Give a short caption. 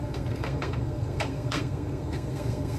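A laundry machine running with a steady low hum, with a few sharp clicks and knocks from a garbage can and bag being handled.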